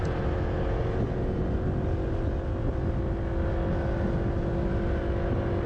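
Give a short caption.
Wind buffeting the microphone of a moving scooter.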